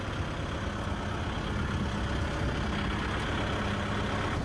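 A vehicle engine idling steadily, with a low hum under a wide hiss that drops away near the end.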